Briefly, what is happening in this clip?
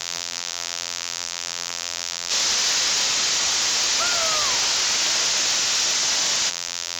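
BR Standard Class 8 Pacific 71000 Duke of Gloucester standing in the platform, venting steam with a loud, steady hiss.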